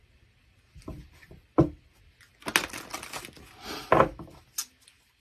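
Tarot deck being shuffled by hand: a run of short card knocks and taps with a longer rustle of cards in the middle, falling quiet near the end.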